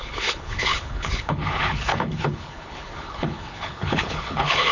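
Pine boards being handled and fitted into an aluminium door frame: a series of wooden knocks and clacks with boards scraping against each other and the frame.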